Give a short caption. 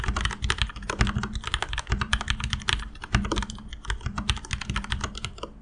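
Continuous typing on a Leopold FC750R mechanical keyboard with lubed Cherry MX Red linear switches, 1.5 mm PBT keycaps and lubed plate-mounted stabilizers: a dense run of key clacks.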